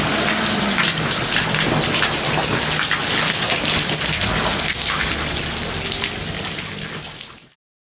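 Gas-laden spring water bubbling up in a metal pipe and splashing out of its spouts onto paving, a dense crackly patter of water, while the methane rising from it burns in flames over the surface. The sound fades out near the end.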